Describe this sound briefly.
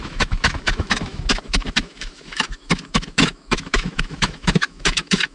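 A pick chopping into a packed earth and stone wall.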